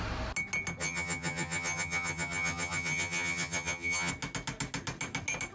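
Metal spoon stirring fast in a ceramic mug of mug-brownie batter, clinking against the mug's sides about eight times a second with a thin ring from the mug. It starts about half a second in and stops just before the end.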